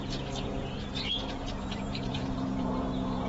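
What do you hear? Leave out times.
Basset hound puppies nursing: faint high squeaks and small wet suckling clicks over a low steady hum.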